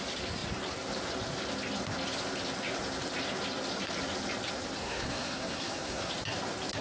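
Tap water running steadily from a hose sprayer onto a red sea bream's head and a plastic cutting board as the head is rinsed and worked with a knife. Sharp knocks come once about two seconds in and three times near the end.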